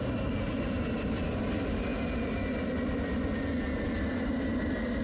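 Jet engines of a large four-engine tanker aircraft and two fighter jets flying past overhead: a loud, steady engine noise with a high whine slowly falling in pitch.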